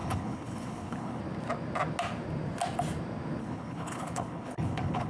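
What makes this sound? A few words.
hand tools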